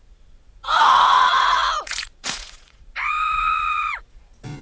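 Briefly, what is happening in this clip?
Loud screaming in three bouts.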